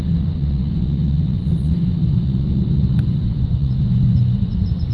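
Low, steady engine drone of a motor vehicle, its pitch dropping about four seconds in, with one sharp click near the middle.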